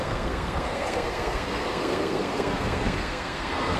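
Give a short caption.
Small waves washing in and draining back over rocks and pebbles at the water's edge, with wind buffeting the microphone.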